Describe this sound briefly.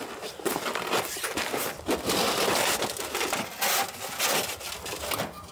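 A folding titanium wood stove being packed away: scattered clinks and knocks of its thin metal panels.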